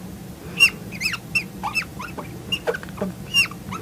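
Marker squeaking on a glass lightboard as it writes: a run of faint, short squeaks, each dropping in pitch.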